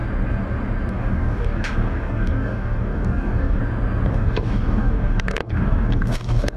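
Cable car gondola running along its haul rope: a steady low rumble with a faint high whine above it. A cluster of sharp clicks and knocks comes about five to six seconds in.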